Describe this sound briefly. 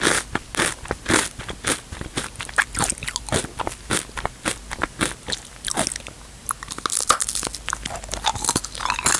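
Crisp potato and sweet potato chips being bitten and chewed close to a microphone: rapid, sharp crunches that come in heavier bursts several times.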